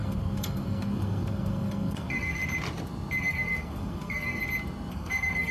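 Oven timer alarm beeping at the end of the baking time: short bursts of rapid high beeps, about half a second each, repeating roughly once a second. A low steady hum cuts off a little over two seconds in.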